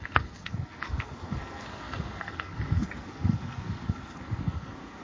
Sound effects > Vehicles
slow moving car wintertyres near and passing cars distant
Slow-moving car with studded tyres driving to a crossing of a busy road with traffic. Recorded near a busy urban road on a parking lot in near-zero temperature, using the default device microphone of a Samsung Galaxy S20+.
traffic, slow, car, studded-tyres